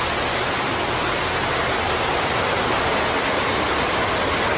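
Heavy rain pouring down steadily, a constant even rush of noise.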